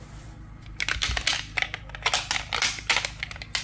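Hard plastic graded-coin slabs clicking and clacking against each other as they are handled and fanned out in the hands: a quick, irregular run of sharp clicks starting about a second in.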